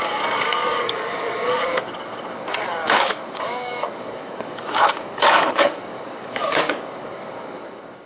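Sony EV-C8u Video8 cassette deck ejecting a tape: its motor whirs steadily for about two seconds as the mechanism unloads, then the cassette lid pops up, followed by several sharp plastic clicks and clacks as the cassette and lid are handled.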